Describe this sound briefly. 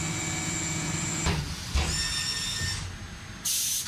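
WFL M60 CNC mill-turn machine cutting metal: steady spindle and cutting whines that change pitch between passes, with two rising whines.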